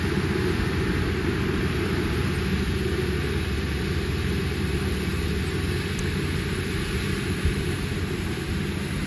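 Kubota ER470 combine harvester running steadily as it cuts rice, heard as a low, even rumble.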